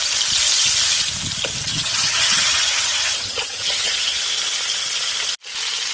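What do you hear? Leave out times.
Whole climbing perch (koi fish) frying in hot mustard oil in a metal wok.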